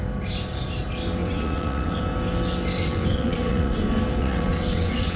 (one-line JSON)
{"title": "Carrer de les Eres, Masriudoms, Tarragona, Spain - Masriudoms Gathering of Elders & Birds", "date": "2017-10-23 15:30:00", "description": "Recorded on a pair of DPA 4060s and a Marantz PMD661", "latitude": "41.02", "longitude": "0.88", "altitude": "200", "timezone": "Europe/Madrid"}